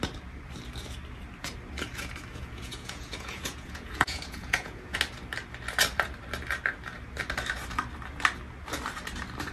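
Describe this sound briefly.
Small toys and packaging being handled: scattered faint clicks, taps and rustles throughout.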